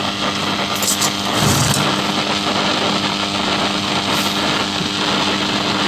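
Steady hiss and static from the 1973 Zenith D-587's amplifier on phono, with a low mains hum underneath and a few crackles between one and two seconds in. The noise comes from a faulty small transistor that still tests okay but is noisy.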